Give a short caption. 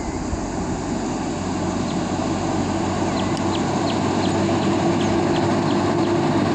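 A van approaches on the road.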